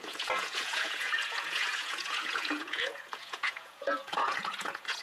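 Glass canning jars being washed by hand in a plastic basin of water: water sloshing and splashing, with a few sharp knocks of glass, about half a second in, at about three seconds and again near four and a half seconds.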